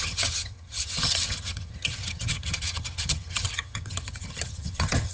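Cardstock pages and flaps of a handmade paper mini album being handled and turned: scattered light rustles and soft taps, with one louder knock near the end.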